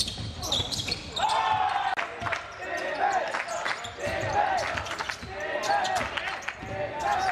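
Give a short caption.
Sound of an indoor basketball game: players and benches calling out, with the ball bouncing on the court now and then, echoing in a large sports hall.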